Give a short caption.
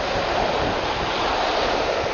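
Small waves washing and breaking onto a shallow beach, a steady rush that swells slightly and eases, with wind buffeting the microphone.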